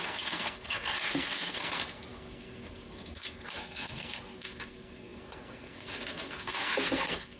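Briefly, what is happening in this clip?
Protective film being peeled off CNC-cut plexiglass parts and crumpled, crinkling and tearing in spells.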